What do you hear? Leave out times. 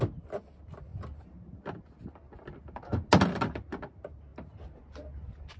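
Inner taillight housing of a 2019 Toyota RAV4 being pulled off the rear hatch: irregular plastic clicks and knocks as it is worked loose.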